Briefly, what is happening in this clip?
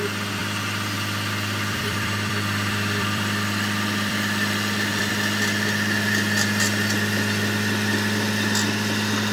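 Diesel engine of heavy earthmoving equipment running at a steady speed, a constant low hum over mechanical clatter.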